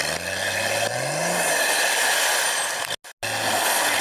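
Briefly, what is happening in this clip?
Nissan Patrol 4x4's engine revving up and falling back in repeated short bursts as the vehicle crawls along a muddy off-road track.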